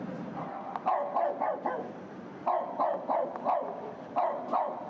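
Small dog barking: about ten sharp yaps in three quick bursts of three to four.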